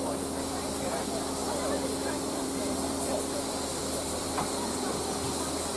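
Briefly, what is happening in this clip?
Cab of LMS Jubilee class steam locomotive 45596 Bahamas standing with steam up. There is a continuous steady hiss and roar of steam and fire from the boiler backhead and open firebox, with a low steady hum and a steady tone underneath.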